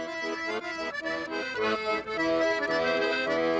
Salzburg Taxham Europark S-Bahn (Haupteingang), Salzburg, Österreich - mr marian plays accordion
mr. marian from romania plays accordion in front of the shopping centre